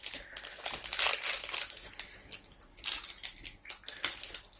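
Plastic sweet wrapper crinkling and crackling in irregular bursts as it is handled.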